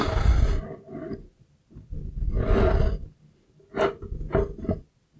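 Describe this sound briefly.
Handling noises of a heavy telescope tube's dovetail bar being worked into an equatorial mount's saddle: scattered clicks and knocks.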